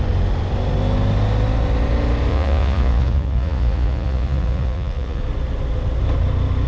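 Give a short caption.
BMW F800GS parallel-twin motorcycle engine pulling away from a stop with a pillion aboard.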